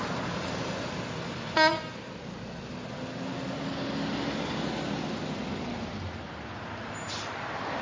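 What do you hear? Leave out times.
Freightliner M2 106 garbage truck with a Heil Rapid Rail automated side-loader working a street: its diesel engine runs over swells of road noise.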